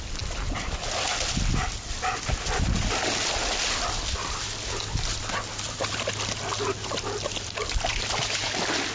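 A pack of German Shepherds playing, with dog vocal sounds over the constant noise of paws moving through shallow water and grass, full of short clicks and scuffs.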